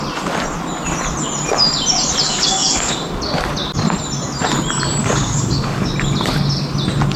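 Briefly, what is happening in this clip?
Several woodland birds singing in short, varied phrases and chirps.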